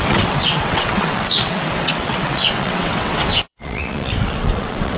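A bird calling: a short, high, falling note repeated about once a second over steady outdoor background noise. The sound drops out for a moment about two-thirds of the way through, and a single lower chirp follows.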